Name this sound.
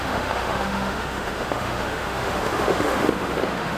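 tractor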